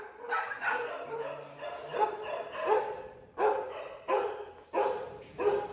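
Bắc Hà dog barking repeatedly, about a bark every two-thirds of a second.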